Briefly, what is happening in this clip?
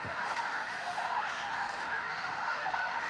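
A huge flock of snow geese calling all at once: a dense, unbroken chorus of overlapping honks.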